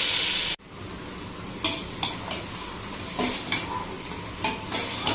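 Rice sizzling as it is stirred in hot oil in a steel pot, stopping abruptly about half a second in; then a metal ladle clinking and scraping against the steel pot in irregular strokes as the rice is turned.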